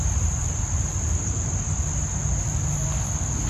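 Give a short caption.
A steady, high-pitched chorus of crickets and other insects.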